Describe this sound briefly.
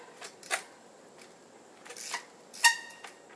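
Trials bike hopping and landing on boulders: irregular sharp knocks of tyres and rims striking rock, with lighter clicks between. Several of the hits carry a brief metallic ring.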